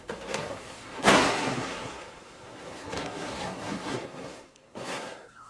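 Large plastic sheet crinkling and rustling as it is grabbed and yanked down, with a loud rush of crackling plastic about a second in that dies away over the next few seconds, and another brief rustle near the end.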